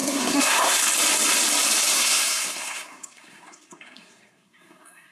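Crane plumbing fixture flushing: a loud rush of water that dies down about two and a half seconds in.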